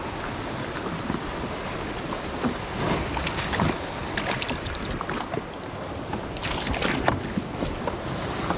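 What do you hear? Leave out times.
Wind blowing across the microphone over choppy surf, with water sloshing and slapping against a kayak hull and a few sharp splashes.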